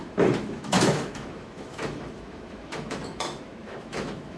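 Clicks and clatter of an electric fan's guard being unclipped and lifted off by hand: two sharp knocks in the first second, then lighter scattered clicks.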